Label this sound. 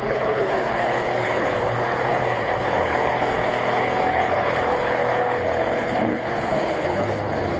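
SUV engine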